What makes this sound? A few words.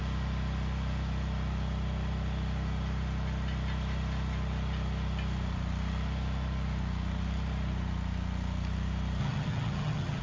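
welder engine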